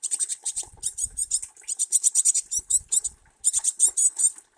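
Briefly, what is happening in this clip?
Light ticking of rain drips.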